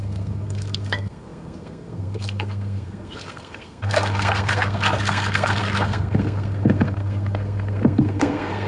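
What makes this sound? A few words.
rain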